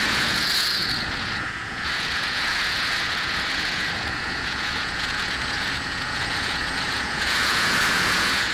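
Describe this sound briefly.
Wind rushing over the microphone of a Yamaha TW200 motorcycle riding along a road at speed, with the engine's hum faintly beneath. The wind swells briefly a couple of times.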